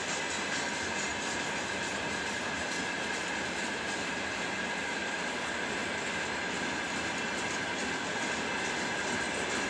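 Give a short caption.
Freight train of open gondola wagons rolling steadily past, wheels clattering over the rail joints with a steady high-pitched wheel squeal.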